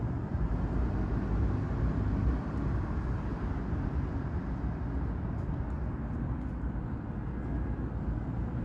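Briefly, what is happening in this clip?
Steady low rumble of vehicle engines and road traffic.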